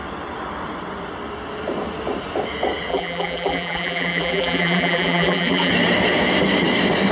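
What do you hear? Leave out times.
TransPennine Express Class 350 Desiro electric multiple unit passing through the station without stopping.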